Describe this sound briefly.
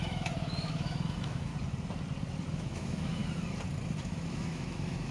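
Small motorcycle engines idling and riding across a railway level crossing, running steadily the whole time.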